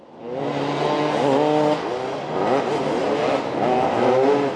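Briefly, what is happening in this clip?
Several motoball motorcycles running and revving together, their engine pitch rising and falling over and over.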